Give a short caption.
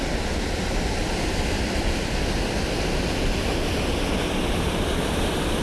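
Water rushing and churning below a spillway.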